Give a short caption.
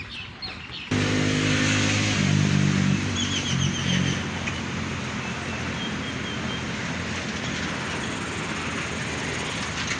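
Birds chirping in short, quick series of high notes.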